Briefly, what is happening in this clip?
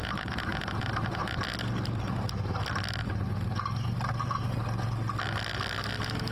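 ATV (quad bike) engines running as the quads ride along.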